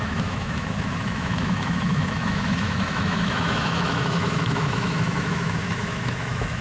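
Model diesel locomotive running along the track with a steady low engine drone that grows louder in the middle and then eases off.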